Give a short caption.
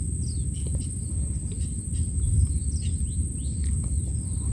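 Outdoor ambience by open water: birds chirping in many short calls over a steady high-pitched whine and a low rumble.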